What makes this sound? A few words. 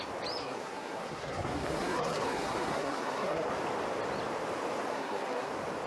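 bamboo rustling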